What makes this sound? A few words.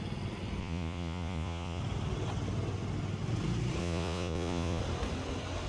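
vehicle engine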